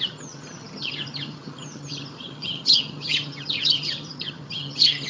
København, Denmark - Sparrows
A bunch of sparrows, discussing into a grove. Lot of bikes passing, and some pedestrians. As there's no road, the ground is gravels.
15 April, 16:00